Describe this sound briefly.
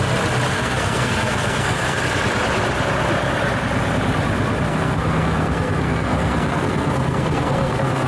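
Vintage tractor engines running as a line of old tractors drives slowly past, a steady low engine note.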